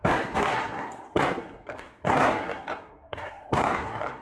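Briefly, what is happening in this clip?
Aerial fireworks bursting overhead.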